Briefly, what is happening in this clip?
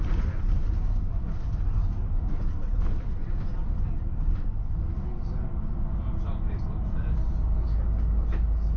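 Volvo B9TL double-decker bus's six-cylinder diesel and ZF Ecolife automatic driveline running under way, heard inside the bus: a steady low rumble, with light rattles and clicks from the body.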